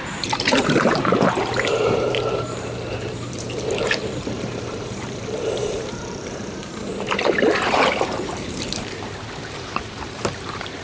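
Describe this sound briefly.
Kayak paddle strokes.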